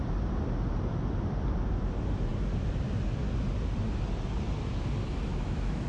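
Loud, steady rushing of a river waterfall close by.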